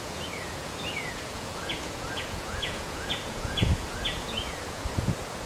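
A songbird sings a series of about eight short downslurred notes, roughly two a second, over a steady hiss of wind in the leaves. A few soft low thumps come near the end, the loudest about three and a half seconds in.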